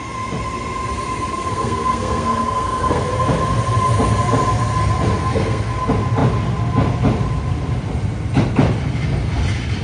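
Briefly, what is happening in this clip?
Electric subway train pulling out of the platform: its traction motors whine, rising in pitch as it gathers speed, and the wheels click over rail joints in a quickening run.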